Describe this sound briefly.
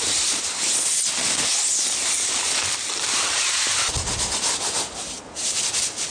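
Snow being knocked and brushed off a tent tarp, sliding and falling in a series of loud rushes.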